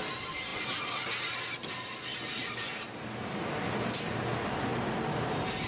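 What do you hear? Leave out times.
Class 923 Doctor Yellow Shinkansen inspection train passing along the track, its wheels squealing on the rails.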